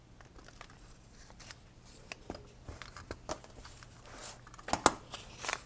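Hand crafting with paper: scissors snipping and paper rustling as a strip of paper tape on a book-page envelope is trimmed and handled, with scattered small clicks and taps. The sharpest, loudest sounds come about four and a half seconds in and again a second later.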